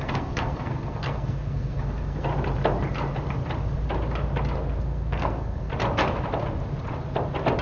Heard this roller door rattling in the wind, while hunting sounds on my lunch break. Very windy in Fremantle today, so hard to get a recording not molested by it!
Recorded with Zoom h2n with windjammer, XY mode, with ATH-m40x headphones.
North Fremantle WA, Australia, 6 December 2017